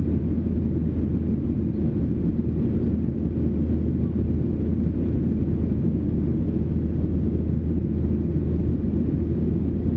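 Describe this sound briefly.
Steady low rumble inside the cabin of a Boeing 737-800 in flight: its CFM56-7B engines and the airflow, heard from a window seat over the wing.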